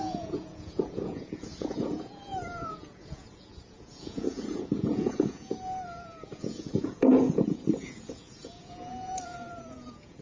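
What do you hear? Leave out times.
Repeated meowing: about ten short cat-like cries spaced irregularly, most of them falling in pitch.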